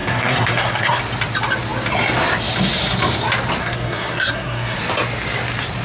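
Irregular light clicks and taps from handling a fuel-line fitting and rubber hose, with a few sharper knocks, over a steady low hum.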